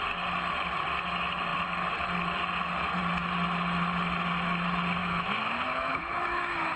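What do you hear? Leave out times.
RC model boat's 3D-printed jet drive running at a steady speed with water rushing past.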